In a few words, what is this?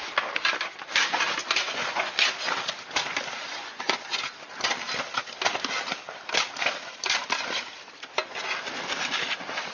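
hand saw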